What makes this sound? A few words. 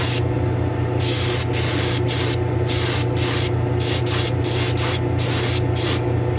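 airbrush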